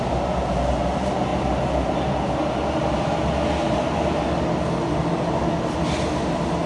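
Train running: a steady low rumble with a constant mid-pitched hum over it.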